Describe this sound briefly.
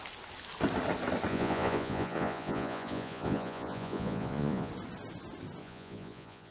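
Rain and thunder: a steady hiss of rain.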